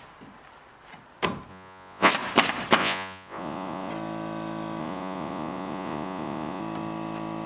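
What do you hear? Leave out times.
Rough-sawn wooden siding board being knocked into position against the wall: a quick run of four sharp knocks.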